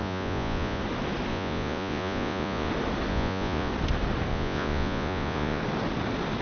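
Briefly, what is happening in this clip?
Ocean surf breaking and washing over a rocky shore, with wind on the microphone.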